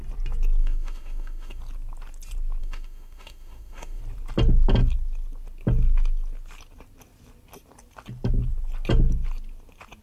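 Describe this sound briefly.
Close-miked chewing and wet mouth sounds of someone eating spicy tteokbokki with rice, in irregular bursts, some of them loud.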